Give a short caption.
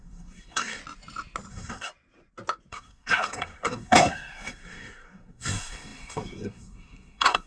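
Cooking pots and utensils clattering and clinking in irregular knocks.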